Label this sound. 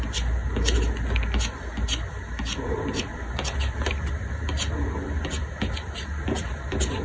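crayon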